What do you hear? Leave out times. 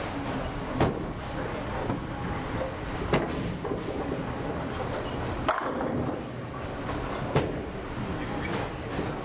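Bowling alley din: bowling balls rolling down the lanes in a steady rumble.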